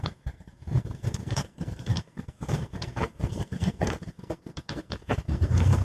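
Footsteps on dry ground at night, an irregular run of small crackles and scuffs. Near the end a low steady hum, like a distant car engine, comes in.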